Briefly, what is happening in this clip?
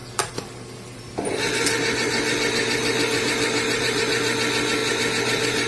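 Kenwood electric can opener: a few clicks and knocks as the can is set under the cutter lever.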